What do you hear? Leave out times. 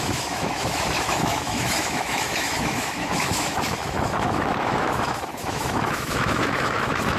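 Passenger train running along the track, heard from an open carriage window: a steady rumble of wheels on rails with clattering.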